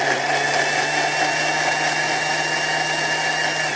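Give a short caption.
Thermomix motor running at its top speed, speed 10, chopping onion, capsicum, chilli and garlic into a smooth paste.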